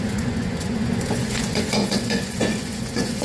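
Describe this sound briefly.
Steel ladle scraping and tossing fried rice in a hot carbon-steel wok, with oil sizzling.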